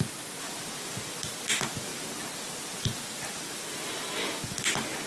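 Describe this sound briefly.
Sharp clicks of a small Gadgeteer thumb joystick module being worked.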